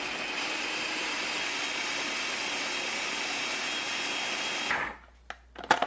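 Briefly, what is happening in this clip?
Food processor motor blending cassava cake batter until smooth.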